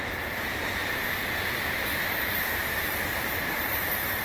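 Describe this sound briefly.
A steady hiss fades slowly.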